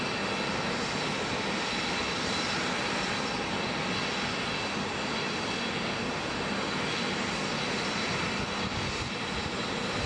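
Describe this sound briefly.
Two JT8D turbofan engines of a Kawasaki C-1 military transport running steadily as it taxis, a constant rush with a high steady whine over it.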